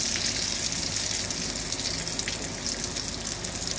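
Pointed gourd (parval) pieces frying in shallow oil in a steel kadhai: a steady sizzling hiss with a few small crackles.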